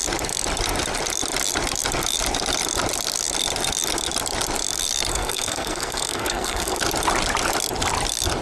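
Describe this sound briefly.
Fishing reel clicking densely and irregularly as line is worked in against a hooked carp.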